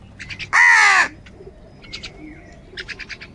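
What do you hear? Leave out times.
House crows cawing.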